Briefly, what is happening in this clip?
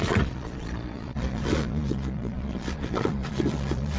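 Rustling and rubbing of a collapsible vinyl dog bath being handled and pushed into place, with a few sharp knocks.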